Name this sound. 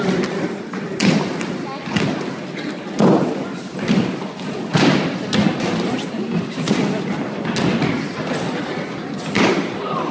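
gymnastics vaulting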